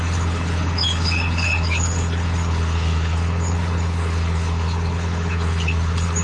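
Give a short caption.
Crawler bulldozer's diesel engine running steadily with a low, even hum as it pushes brush and soil.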